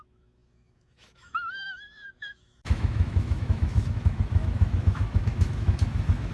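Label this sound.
street traffic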